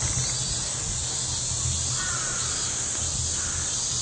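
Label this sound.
crow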